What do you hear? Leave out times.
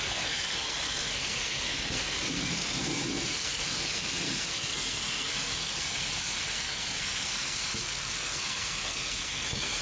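Compressed-air spray gun hissing steadily as it sprays a thick, Vaseline-like grease undercoating.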